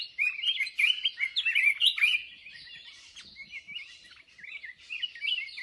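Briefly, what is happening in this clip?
A black-crested bulbul singing in repeated bursts of quick, broken notes, phrase after phrase with short pauses between.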